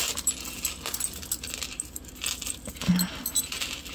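Metal costume jewelry clinking and jangling as pieces are picked up and sorted by hand: a scatter of light, irregular clicks.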